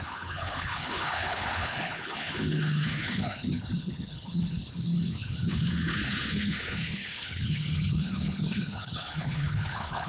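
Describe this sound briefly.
City street traffic with vehicle engines running, heard from a moving bicycle, with an uneven low rumble of wind on the microphone.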